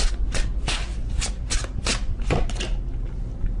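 A tarot deck being shuffled by hand: a quick run of card slaps, about four a second, that stops shortly before the end.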